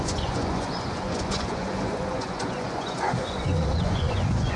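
A pigeon cooing, low and soft, about three and a half seconds in, over a few faint scattered ticks.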